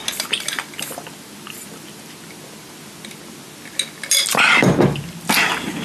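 A metal fork clinking and scraping in a foil tray of food. There are light clicks at first, then two louder bursts of clatter near the end.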